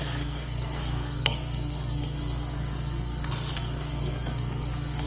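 A steady low hum underneath, with a few faint clicks of a metal spoon against a ceramic bowl as rice is scooped up, about one and a half seconds in and again about three and a half seconds in.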